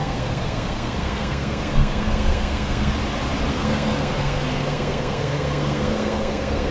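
Flood-drying equipment running: snail-shell carpet air movers and a dehumidifier blowing steadily with a low hum. A single knock about two seconds in.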